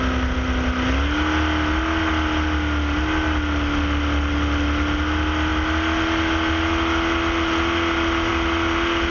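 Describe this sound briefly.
Small racing powerboat's engine running hard at speed, heard from on board with rushing water and wind.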